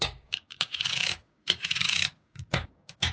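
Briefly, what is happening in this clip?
Small magnetic balls clicking and snapping together in quick, irregular clicks as they are set into place, with a few brief rustling stretches of balls rubbing and rolling against each other.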